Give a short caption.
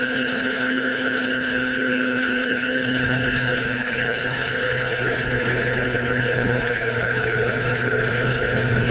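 Hexacopter's six brushless motors and propellers whining steadily, heard from a camera mounted on the frame, with several tones that waver slightly in pitch as the throttle changes.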